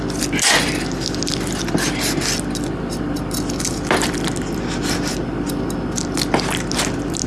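Knife cutting through baked ziti in a disposable aluminium foil pan, with a few sharp clicks and crinkles as the blade meets the foil, the loudest under a second in. A steady low hum runs underneath.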